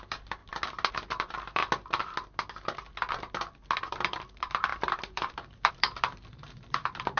Plastic rustle
I created this sound to mimic the sound of soldiers walking, only the sound of their gear moving and rattling. I created it moving some electric cables :)
plastic, walking, weapons, rattling, uniform